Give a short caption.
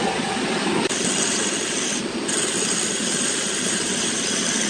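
Wood lathe running with a turning tool or abrasive rubbing against the spinning wood.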